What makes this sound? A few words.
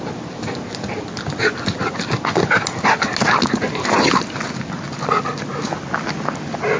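dog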